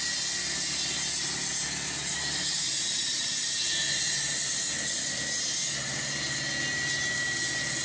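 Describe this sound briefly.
Walk-behind concrete cutting saw running at full speed with its blade cutting into a concrete floor: a loud, steady engine drone under a high hissing grind and a steady high whine from the blade.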